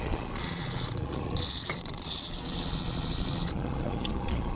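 A trolling rod's fishing reel ratcheting, in a short run and then a longer one that stops about a second before the end, over the steady low hum of the boat's motor.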